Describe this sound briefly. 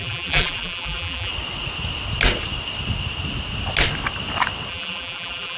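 Homemade foley axe chops.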